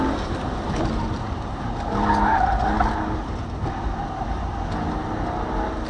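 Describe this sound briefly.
BMW E36 M3's straight-six engine, heard from inside the cabin, revving up and dropping again and again as the car is driven hard through an autocross course. The tyres squeal in the corners several times.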